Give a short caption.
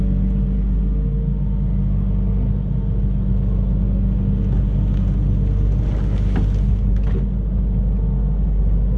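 Kubota SVL75-2 compact track loader's diesel engine running steadily under work.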